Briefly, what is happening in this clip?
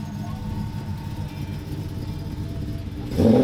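Ford Falcon sedan's engine burbling at low speed as it rolls past.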